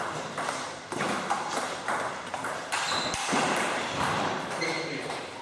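Table tennis ball being struck by rackets and bouncing on the table in a rally: an irregular series of sharp ticks.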